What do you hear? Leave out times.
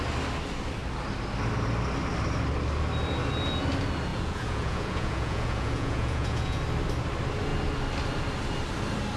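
Mercedes-Benz city bus heard from the driver's seat while driving: a steady engine and drivetrain rumble with tyre noise on the rain-soaked road.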